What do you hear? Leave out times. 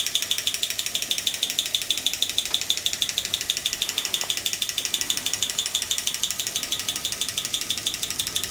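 Tarot large-scale Stirling engine running under load, driving a Baker fan by belt.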